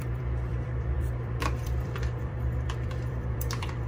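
Scattered light clicks and taps from metal feeding tongs and a bearded dragon moving on paper-towel lining, over a steady low hum.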